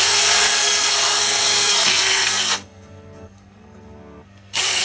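Cordless drill running at full speed as it bores screw holes through a Tesla Wall Connector's mounting bracket: one run of nearly three seconds, a pause, then a second run starting near the end.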